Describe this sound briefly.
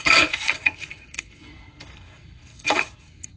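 Steel sockets and tools clinking and rattling as they are picked through in a socket-set case, in a string of separate clinks.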